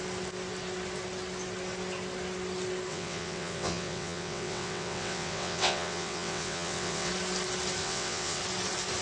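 Onions and ginger-garlic paste frying in mustard oil in a karahi, a steady sizzle, as tomato purée is poured in. A steady low hum runs underneath, and two short knocks come about four and six seconds in, the second with a brief metallic ring.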